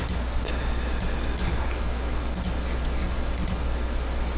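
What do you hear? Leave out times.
Light clicks at a desk computer, scattered and some in quick pairs, as the presenter works the screen.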